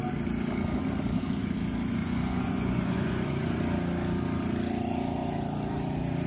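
A small engine running steadily at one unchanging speed, a continuous drone.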